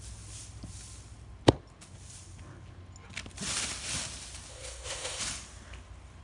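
A single sharp snap just under two seconds in, then a couple of seconds of rustling and crunching as a golden retriever's paws run through dry leaves and low brush.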